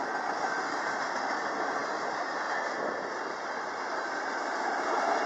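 Freight train flatcars rolling past: a steady rush of steel wheels on rail, with a faint steady high tone over it.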